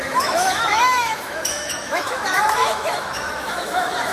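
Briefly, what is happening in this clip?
Basketball bouncing on a gym floor during a game, with players and spectators calling out throughout.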